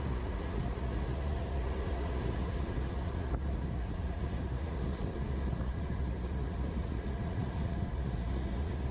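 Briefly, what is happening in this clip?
Steady wind rumble on a handlebar-level action camera's microphone from a road bike moving at speed, with road noise.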